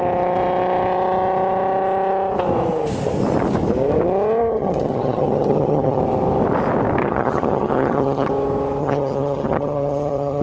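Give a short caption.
Naturally aspirated 3.8-litre Holden Commodore V6 of a bellytank lakester at full throttle on a land-speed run, heard from afar.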